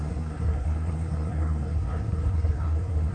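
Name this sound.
bird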